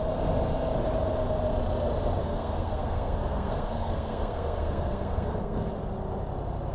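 2023 Yamaha R1's crossplane inline-four engine running steadily while the bike is ridden on the road, under wind and road noise. It gets a little quieter in the second half.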